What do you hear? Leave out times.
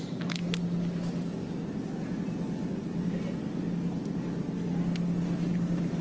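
Groceries being handled in a wire shopping cart: plastic packaging crinkling.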